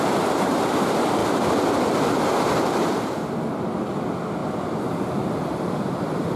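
Katun River rushing through its narrow rocky channel at the Teldykpen rapids: a steady noise of turbulent water. It becomes quieter about three seconds in.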